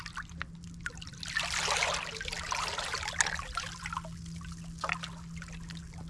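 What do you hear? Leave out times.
Small waves on the estuary lapping and splashing at the seawall.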